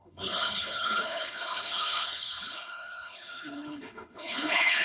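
Sheep bleating: three long, drawn-out bleats one after another, the last the loudest.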